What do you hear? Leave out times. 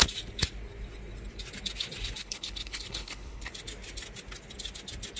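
A dry bristle paintbrush sweeping dust off the plastic cooling fan of an MSI GTX 1050 Ti graphics card: soft, quick scratching and ticking as the bristles flick over the fan blades.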